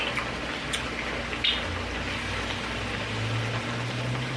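Mushrooms and vegetables frying in oil in a pan, a faint even sizzle with a few sharp clicks in the first two seconds. A low hum comes in about two seconds in and slowly rises in pitch.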